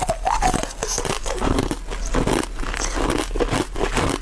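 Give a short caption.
Hard ice being chewed and crunched between the teeth close to the microphone: a rapid, unbroken run of crisp cracks and crunches.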